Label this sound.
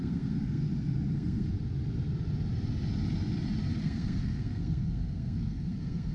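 traffic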